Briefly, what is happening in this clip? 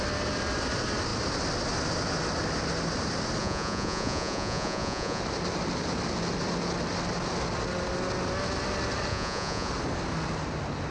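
Onboard sound of an SRF3 spec racer's engine at racing speed. Its note climbs under acceleration, steps down at gear changes and falls when braking for corners, over steady wind rush in the open cockpit.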